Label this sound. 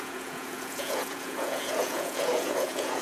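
stirring spoon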